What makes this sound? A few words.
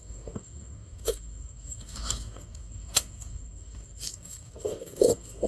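macaque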